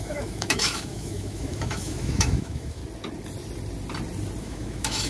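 Chicken sizzling on a charcoal grill while a long metal spatula scrapes and clacks against the steel grate, turning and gathering the pieces. There are several short scrapes and knocks, the strongest about halfway through.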